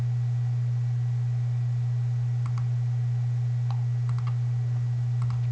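Steady low hum with a few faint, scattered clicks of a computer keyboard and mouse as code is edited.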